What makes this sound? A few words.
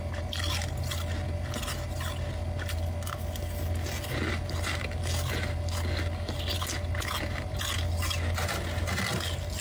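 spoon scraping ice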